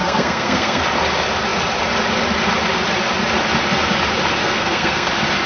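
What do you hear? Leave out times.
OO gauge model train running past on the layout: a steady rumble of its wheels on the track.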